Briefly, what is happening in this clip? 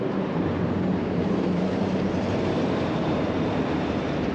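City road traffic going by: a steady rush of passing vehicles.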